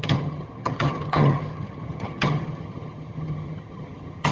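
Raindrops tapping on a window or its ledge: a handful of sharp, irregular taps over a faint steady hiss, the loudest a little over a second in.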